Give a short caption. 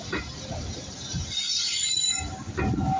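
A steam-hauled train of coaches rolling past behind BR Standard 4MT tank locomotive No 80151.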